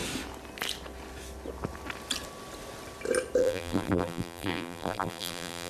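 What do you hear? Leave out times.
Close-miked chewing of whole-wheat bread with honey: wet mouth sounds with many small, scattered clicks.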